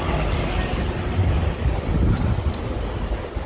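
Low rumbling handling noise on a handheld phone microphone carried while walking, with a few faint taps.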